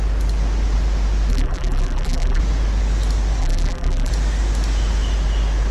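Computer mouse clicking, a series of short sharp clicks roughly every half second as items are picked one by one, over a steady low electrical hum.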